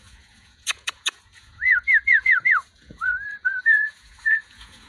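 Clear whistled notes: five quick notes in a row, each sliding down in pitch, followed by a few shorter level or rising whistles. Three sharp clicks come just before them, about a second in.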